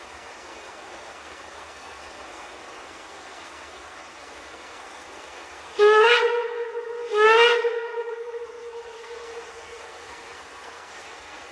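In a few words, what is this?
steam locomotive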